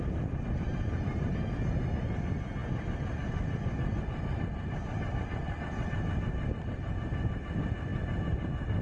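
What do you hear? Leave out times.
Steady wind rush and low rumble from riding an e-bike at speed, with a constant high whine of several steady tones held above it.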